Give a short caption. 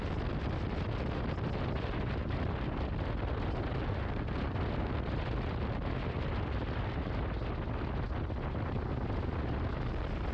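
Wind rushing over a helmet-camera microphone while riding a KTM 1290 motorcycle, with its V-twin engine running underneath.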